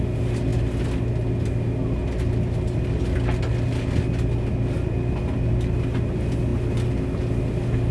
Shanhua, Tainan - On the train
善化區 (Shanhua), 台南市 (Tainan City), 中華民國, 1 February 2012